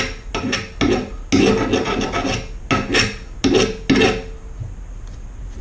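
A hand tool worked back and forth on the wooden hatchet handle clamped in the vise, in a run of quick scraping strokes that stops about four and a half seconds in.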